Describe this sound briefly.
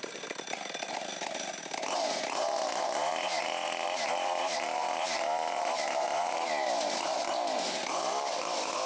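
Two-stroke chainsaw ripping lengthwise along a log, its engine note wavering under load.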